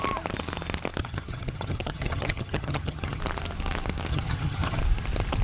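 Rain falling, with many irregular drops tapping close to the microphone. A low wind rumble on the microphone grows stronger about four and a half seconds in.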